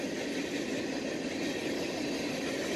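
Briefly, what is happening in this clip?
Freight train of coal hopper cars rolling past: a steady rumble and clatter of steel wheels on the rails.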